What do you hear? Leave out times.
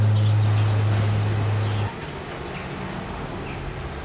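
Small songbirds calling at a seed feeder: short high chirps in several brief clusters, with quick up-and-down pitch sweeps.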